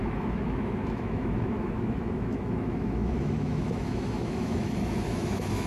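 A steady low rumble of outdoor background noise, with no distinct clicks or events.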